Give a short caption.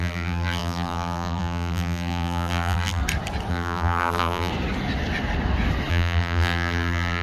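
A dog sniffing at muddy ground, short snuffling breaths on and off.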